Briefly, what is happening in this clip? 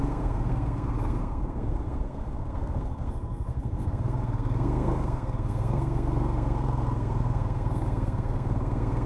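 Royal Enfield motorcycle engine running steadily under load as the bike climbs a rough hill road, with wind rushing past.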